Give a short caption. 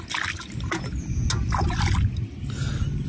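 Footsteps wading through shallow, muddy water, each step a short splash or slosh at an irregular pace.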